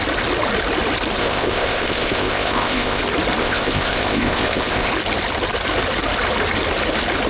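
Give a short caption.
Shallow brook babbling steadily over a bed of stones and around boulders, a continuous even rush of water.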